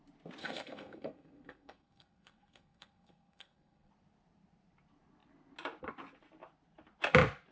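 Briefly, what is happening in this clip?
Hands handling and fitting together 3D-printed plastic model-airplane parts.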